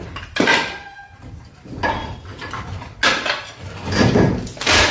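Irregular knocks and clattering bangs, about five in all, each sudden and dying away quickly.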